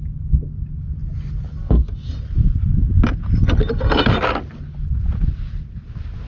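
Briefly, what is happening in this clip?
Knocks and rustling as a bass is handled and stowed on a fiberglass bass boat's deck.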